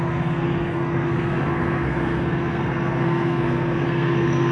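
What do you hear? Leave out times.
Diesel locomotives of an approaching BNSF coal train, still some way off: a steady engine drone with a constant hum, growing slightly louder.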